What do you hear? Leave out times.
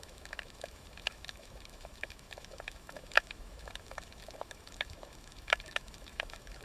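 Underwater reef ambience picked up through an action camera's waterproof housing.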